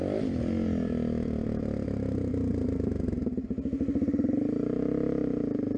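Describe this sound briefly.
Suzuki dual-sport motorcycle engine running under way, its pitch rising as it accelerates and falling as it shifts or slows, several times over.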